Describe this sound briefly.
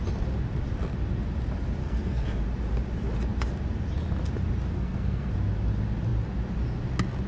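A steady low rumble with scattered light clicks and taps from handling a plastic tint squeegee and sponge.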